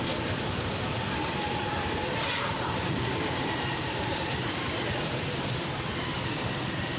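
Street noise with a motor vehicle's engine running nearby, a steady hum under an even wash of traffic noise.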